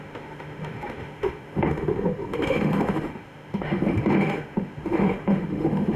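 Wire whisk stirring a thick cocoa, egg and sugar mixture in a glass bowl, clinking and scraping against the glass in irregular bursts with brief pauses between them.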